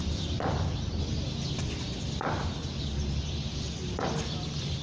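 Three sharp knocks, evenly spaced about two seconds apart, over a steady outdoor background.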